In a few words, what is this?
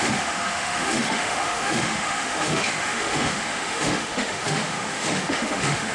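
steam train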